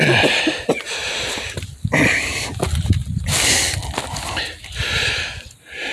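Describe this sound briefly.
Hard breathing close to the microphone, in repeated hissy breaths with short gaps, mixed with footsteps crunching over dry leaves and loose rocks.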